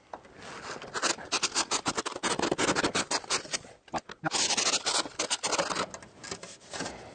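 Chimney brush on a rod scraping up and down inside a section of stovepipe that is dirty inside, a rapid rasping scrape with a brief pause about three and a half seconds in. It is the sound of creosote buildup being scoured out of the pipe.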